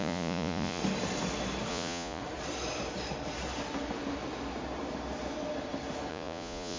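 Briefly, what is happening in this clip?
A freight train of autorack cars rolling past, a continuous rumble and clatter of steel wheels on the rails, heard from inside a parked caboose.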